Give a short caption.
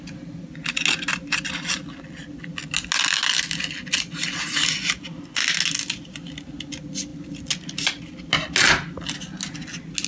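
Scissors cutting through a dried, dead pitcher plant pitcher: a series of crisp snips with crackling and tearing of the papery leaf.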